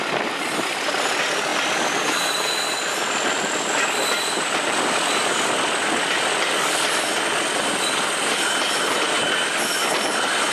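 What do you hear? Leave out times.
Diesel-hauled train running on the rails, with a steady noise of the train and scattered clicks of wheels over rail joints.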